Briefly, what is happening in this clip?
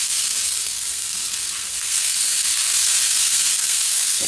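Hand-pump garden sprayer misting racks of ribs on a smoker, a steady hiss that dips briefly a few times.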